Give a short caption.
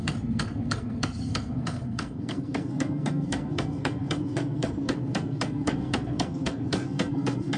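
Mechanical power hammer forging a red-hot steel billet with a rapid, even run of blows over the steady running of its belt-driven drive.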